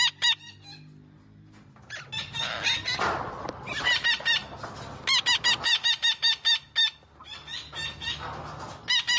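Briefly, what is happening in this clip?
Red-breasted parakeet giving loud, harsh, nasal calls in quick runs of several at a time, with short pauses between the runs.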